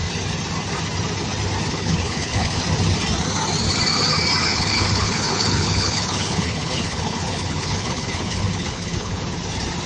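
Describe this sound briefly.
Harvesting machine running steadily: a dense mechanical clatter over a low engine hum.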